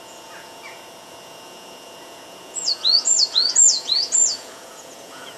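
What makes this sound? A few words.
songbird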